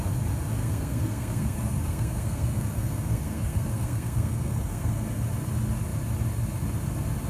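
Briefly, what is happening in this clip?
2003 Carrier gas furnace firing: the burners running with a steady low rumble, the new replacement inducer motor running smoothly along with them.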